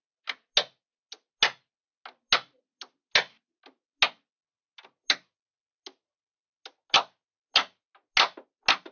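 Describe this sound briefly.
Small magnetic balls snapping together one after another as they are placed, in sharp clicks at irregular intervals.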